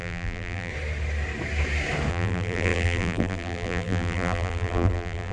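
Street traffic: a motor vehicle driving past, its low engine rumble and tyre noise growing louder after about a second and easing near the end, with some wind buffeting the microphone.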